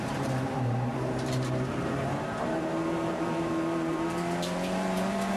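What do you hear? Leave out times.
Ford Fiesta XR2 race car engine heard from inside the cabin under racing load.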